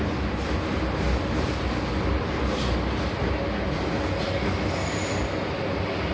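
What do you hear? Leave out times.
Inside a moving MTR M-Train metro carriage running through the Island Line tunnel: a steady, loud rumble of wheels on rail and running gear.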